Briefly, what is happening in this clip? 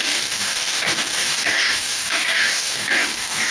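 Stir-frying in a large wok: a steady sizzle of frying food.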